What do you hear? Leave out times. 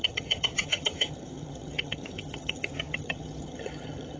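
Baby red squirrel, five weeks old, squeaking in quick runs of short, high squeaks.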